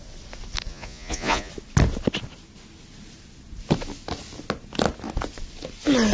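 Hands handling the recording device close to the microphone: scattered knocks and rubbing, with one loud thump about two seconds in.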